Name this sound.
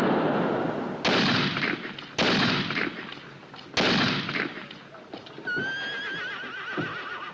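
revolver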